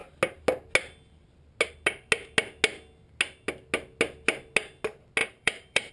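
A rubber mallet striking a tool in quick, even blows, about four a second, with two short pauses in the first half, driving a cutter along the oil pan's sealant to break the pan loose from the VQ35DE engine block.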